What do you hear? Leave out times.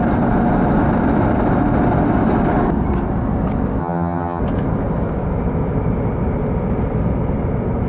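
Fortschritt E-516B combine harvester running, a steady mechanical drone of engine and threshing machinery.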